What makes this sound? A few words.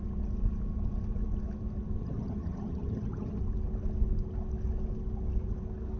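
electric boat motor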